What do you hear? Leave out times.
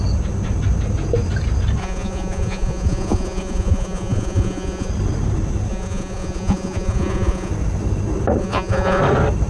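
Fanta orange soda poured from a plastic bottle into a glass, with the soft hiss of liquid filling and fizzing.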